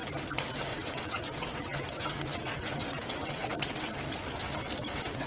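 Thick, creamy gravy simmering in an aluminium kadhai on the stove: a steady low bubbling hiss with faint small pops. It cuts off abruptly just before the end.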